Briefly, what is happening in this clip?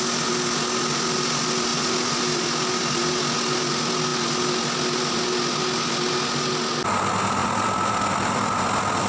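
GE Discovery NM/CT 670 Pro SPECT/CT scanner running with a steady mechanical hum.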